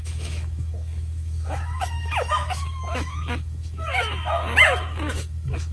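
Week-old F1B Cavapoo puppies squeaking and whimpering: two spells of thin, high, wavering squeals, the first about one and a half seconds in and a louder one near the end, over a steady low hum.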